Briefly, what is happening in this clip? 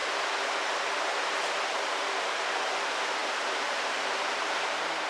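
A power saw cutting 2x6 pine tongue-and-groove decking boards, running steadily through the wood.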